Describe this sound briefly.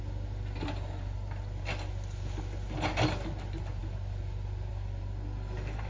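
Hitachi mini excavator's diesel engine running steadily while it digs out tree roots and soil.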